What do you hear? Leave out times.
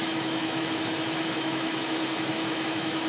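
Steady cockpit noise of a Cessna Citation Excel taxiing: the even whir of its idling Pratt & Whitney Canada PW545 turbofans and cabin air, with a constant low hum.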